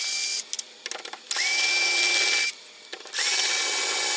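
Electric screwdriver backing out the screws of a doorknob and latch plate: three runs of a high motor whine, each starting with a quick rise in pitch, with small clicks of the screws and bit in between.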